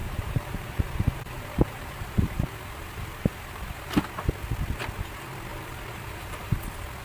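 Handling noise of shaped PVC pieces being turned over and set on a work table: irregular soft knocks and a few sharper plastic clicks, over a steady low hum.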